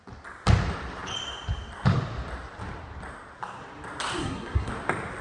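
Table tennis rally: the ball clicking sharply off the bats and the table, several hits spaced about a second apart, each ringing briefly in the hall. A brief high squeak comes about a second in.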